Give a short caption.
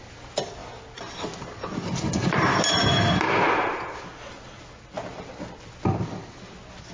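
Sharp metal clicks and clinks of snap-ring pliers and a screwdriver working the retaining clips off the U-joint caps of a driveshaft yoke held in a vise.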